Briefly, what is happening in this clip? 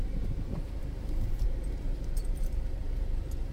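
Car engine and tyre rumble heard from inside the cabin as the vehicle rolls slowly, with a few light rattles and clicks.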